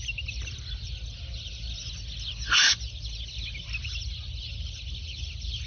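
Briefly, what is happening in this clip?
Dense chorus of small birds chirping and trilling, with repeated rapid trills coming and going, over a steady low hum.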